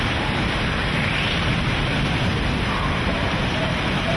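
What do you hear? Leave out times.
Hurricane Katrina's wind and storm-surge water rushing in a loud, steady, unbroken noise.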